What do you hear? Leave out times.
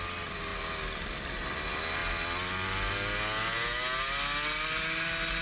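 Racing kart engine heard from on board the kart, its pitch climbing on the straights and falling back for the corners, over and over through several corners.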